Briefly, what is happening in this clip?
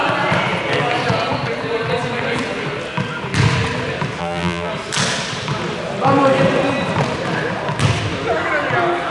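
Several people talking and calling out at once in a large sports hall, with frequent thuds and knocks on the hard court floor.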